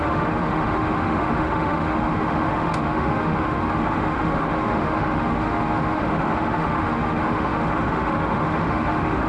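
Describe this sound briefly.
Ford 3600 tractor engine idling steadily, close by.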